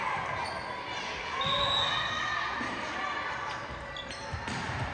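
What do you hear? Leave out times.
Volleyball rally in a large gym: the ball being served and hit, sneakers squeaking on the hardwood court, and players and spectators shouting and cheering, with the sound echoing in the hall.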